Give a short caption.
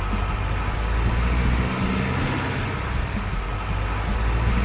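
A large truck engine running, its low rumble shifting up and down in pitch, over the hiss of shallow running water.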